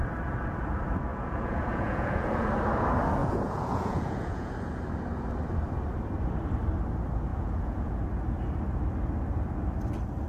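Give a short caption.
Union Pacific diesel locomotives running as they lead a double-stack container train past. The steady engine and train noise swells and eases several times.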